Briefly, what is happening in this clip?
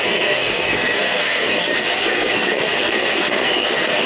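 Electric mixer motor running steadily while beating egg yolks with sugar for a custard.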